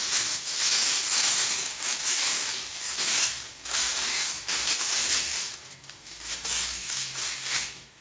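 A clear plastic bag rustling and crinkling in repeated bursts as a washing machine's inlet and outlet hoses are taken out of it, dying down near the end.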